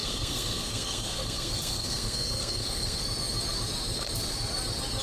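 KAI diesel-electric locomotive running slowly with a low pulsing engine rumble, over a thin, steady high squeal of steel wheels on the rail. A single sharp click about four seconds in.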